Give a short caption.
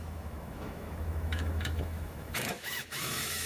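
Hand tools and small metal parts of a Honda GX35 brush-cutter engine clicking and clinking during disassembly.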